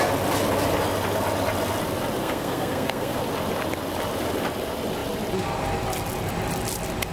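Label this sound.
meat kneading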